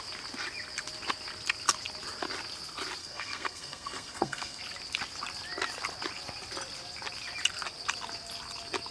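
Close-up eating sounds: chewing and lip-smacking with many short, sharp clicks, and near the end a cleaver cutting into the roast pig head's skin, over a steady high insect drone.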